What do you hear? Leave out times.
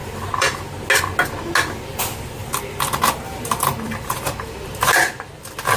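Knife cutting kernels off a corn cob, an irregular run of short crisp clicks and scrapes as the blade strips down the cob into a plastic bowl.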